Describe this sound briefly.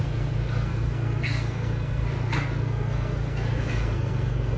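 Diesel engine of a heavy low-bed truck idling with a steady low hum, with a few short clinks and knocks over it.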